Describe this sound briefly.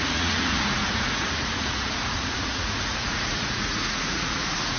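Heavy rain pouring down in a thunderstorm, a steady hiss.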